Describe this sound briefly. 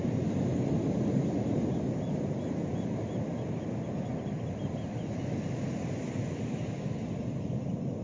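Ocean surf breaking and washing up a sandy beach: a steady rumble of waves.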